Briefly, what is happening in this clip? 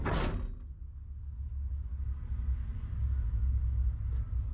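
Low, steady rumble of a car running.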